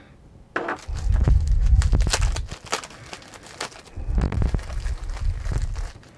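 Plastic packaging bag crinkling and rustling as it is handled and opened, in irregular bursts after about a second, with a few dull knocks of handling.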